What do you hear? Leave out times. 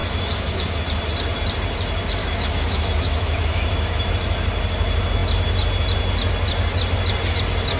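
Passenger train coaches rolling slowly out of a station, heard from inside a coach: a low rumble that grows louder.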